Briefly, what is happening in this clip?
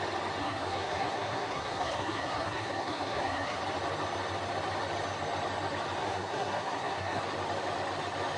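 A 1988 Miele WS 5406 front-loading washing machine running steadily mid-cycle, with a continuous motor hum and its drum turning with water and laundry.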